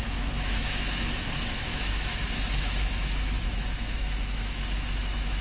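Vehicle engine idling steadily with a low, even hum.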